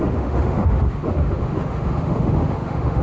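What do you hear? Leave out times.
A vehicle on the move: a low engine hum under rumbling road and wind noise.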